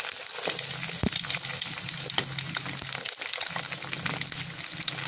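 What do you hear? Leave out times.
Eggs frying in hot oil in a pan: a steady crackling sizzle, thick with small spattering pops.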